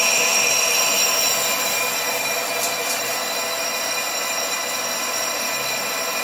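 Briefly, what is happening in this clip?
Metal lathe running steadily, spinning a Volkswagen Golf 4 brake disc that is being refaced because it is warped.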